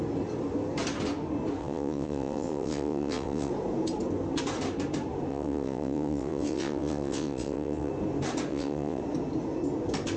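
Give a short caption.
Steady, loud mechanical drone of forge-workshop machinery.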